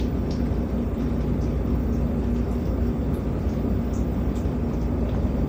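Red squirrel gnawing a peanut shell: a few faint, scattered clicks over a steady low hum.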